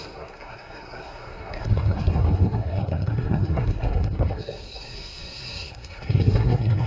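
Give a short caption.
Scuba regulator breathing heard underwater: a hiss on each inhale alternating with the low rumble of exhaled bubbles, repeated through several breaths.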